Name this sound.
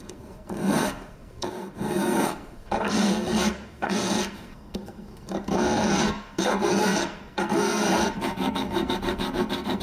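hand file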